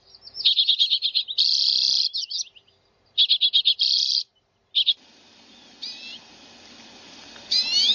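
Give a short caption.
Common redpolls calling.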